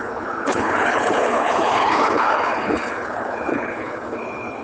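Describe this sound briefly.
Road traffic: a vehicle passing.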